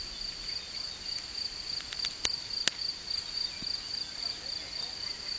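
Crickets trilling steadily on one high pitch, with a fast, even pulse. Two sharp clicks come about halfway through.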